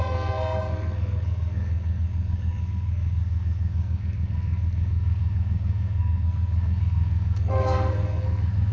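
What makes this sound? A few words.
train horn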